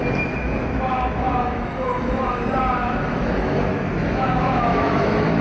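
Steady low rumble of city traffic, with people talking over it.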